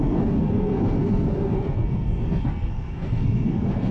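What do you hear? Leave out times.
Manchester Metrolink tram (Bombardier M5000) running, heard from on board.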